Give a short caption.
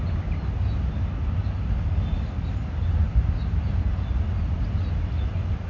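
Steady high-pitched drone of insects, over a constant low rumble, with a few faint short calls scattered through it.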